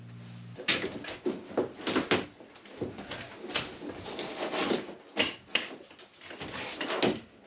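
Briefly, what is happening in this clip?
A cordless drill runs in a few short bursts on the headliner fasteners.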